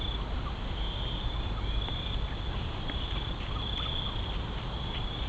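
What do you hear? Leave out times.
Crickets chirping faintly in repeated high-pitched trills over the low steady hiss of a trail camera's microphone.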